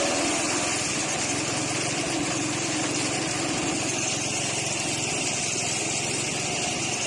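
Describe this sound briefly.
A small petrol engine running steadily and loudly, with a few slight swells in level.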